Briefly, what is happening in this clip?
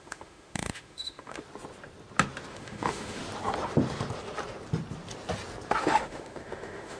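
Canon DSLR self-timer counting down.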